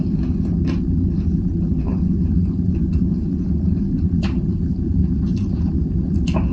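Steady low rumble of a cruise ship cabin's background machinery, with a few faint clicks.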